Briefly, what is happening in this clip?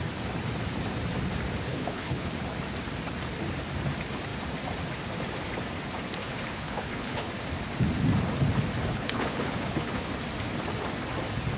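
Heavy rain falling steadily with thunder rumbling low underneath.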